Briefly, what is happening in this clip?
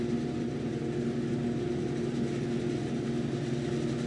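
Claas Jaguar 860 forage harvester chopping standing maize through its Kemper header: a loud, steady machine drone of engine and chopping under load.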